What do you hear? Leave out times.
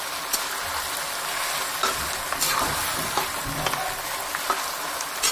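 Sliced onions frying in hot oil in a metal kadai, a steady sizzle with a spatula scraping and knocking against the pan now and then as they are stirred.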